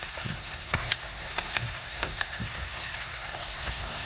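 Burger patties frying in a pan with a steady sizzle. A quick run of sharp spits and pops comes about one to two and a half seconds in.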